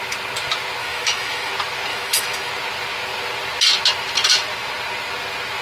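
Light metal-on-metal clinks and taps of blacksmith's tongs, hammer and hot steel against an anvil: a few scattered small clicks, then a louder cluster of four or five short clanks about three and a half seconds in.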